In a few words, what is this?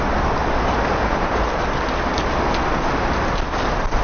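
road traffic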